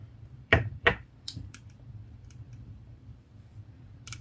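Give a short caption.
Sharp clicks and light taps from a foundation pump bottle being handled and set down.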